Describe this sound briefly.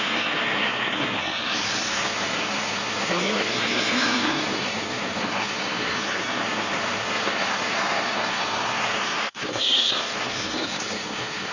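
Road traffic passing on a wet expressway: cars and trucks go by with a steady hiss of tyres on the wet surface and the hum of their engines.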